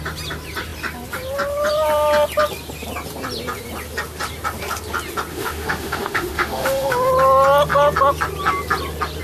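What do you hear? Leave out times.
Chickens clucking and calling, with a run of short rising calls.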